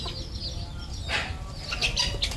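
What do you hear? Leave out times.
Red junglefowl clucking and calling.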